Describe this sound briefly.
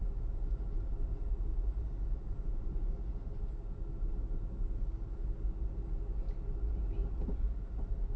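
Steady low rumble of a moving Amtrak Empire Builder passenger train heard from inside the coach.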